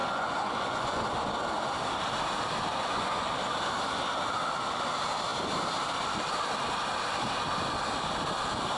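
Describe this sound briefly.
Long freight train of intermodal wagons, carrying truck trailers and tank containers, rolling past on electrified main-line track.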